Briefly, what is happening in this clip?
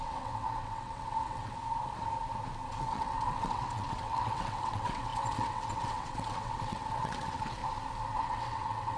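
Hoofbeats of a horse loping on soft arena dirt, over a steady hum.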